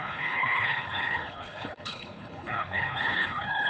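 A rooster crowing twice, two long drawn-out crows, the second ending in a falling note.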